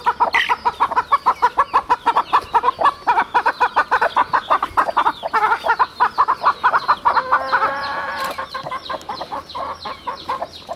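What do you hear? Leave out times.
Chickens clucking.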